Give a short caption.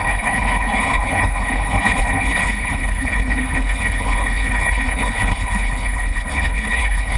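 Side-by-side UTV driving fast on a dirt trail, its engine running steadily under load. It is heard from a hood-mounted camera, so the engine comes through together with rumble and rushing noise.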